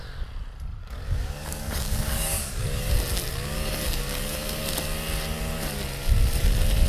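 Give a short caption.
Stihl FS 90R string trimmer engine winding down after a rev.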